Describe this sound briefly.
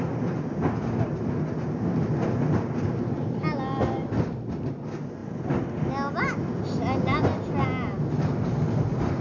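Heritage electric tram in motion, ridden at its open end: a steady rumble and rattle of the car with wheels clicking over the rail joints.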